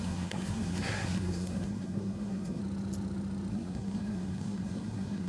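VW ALH 1.9 TDI four-cylinder diesel idling steadily. This is the smooth idle after a shorted anti-shudder valve solenoid wire, the cause of its P3105 code and rough idle, was repaired.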